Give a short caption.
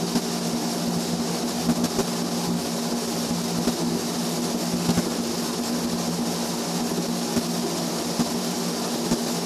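Overhead flux-cored arc welding: the arc crackling and spitting with irregular sharp pops, over a loud steady low machinery hum.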